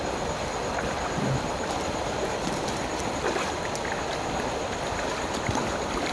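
Steady hiss of water running over a shallow stream bed, with faint scattered ticks. Louder scuffling and rustling come in near the end.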